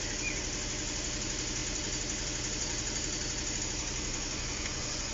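An engine idling steadily, with an even low hum that neither rises nor falls.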